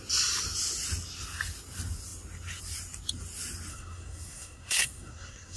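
Leaves and grass rustling and brushing as a macaque moves through the undergrowth, in short bursts, with one sharp snap about five seconds in.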